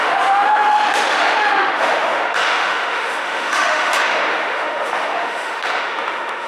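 Ice hockey play: skates scraping on the ice with a few sharp clacks of sticks hitting the puck.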